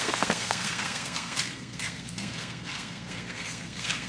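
Rustling and crackling of takeout food packaging being opened by hand, with scattered sharp clicks, busiest in the first second.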